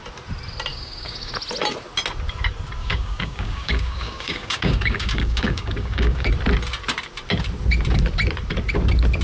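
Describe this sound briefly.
Hand tape roller being worked over ZIP System flashing tape on a window sill, giving a low rolling rumble under a dense, irregular crackle of clicks as the tape is pressed down.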